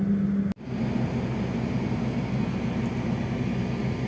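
Steady mechanical hum of a passenger train heard from inside the coach. About a second in, the sound cuts out abruptly, then a rougher steady hum carries on.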